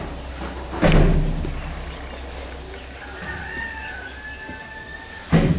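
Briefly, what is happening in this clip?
Insects chirring steadily in a high, even drone, with a few dull knocks over it.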